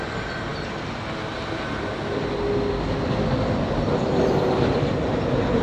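Steady mechanical rumble with a faint wavering hum, slowly growing louder.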